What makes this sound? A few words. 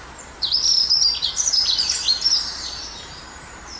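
songbird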